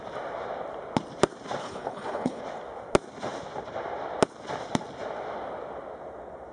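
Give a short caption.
Royal Fireworks 'Sole Luck' firework cake firing shot after shot.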